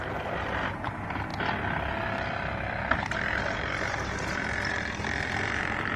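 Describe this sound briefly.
Homemade toy boat's small motor running and its propeller churning the water in a plastic tub, with a few brief breaks.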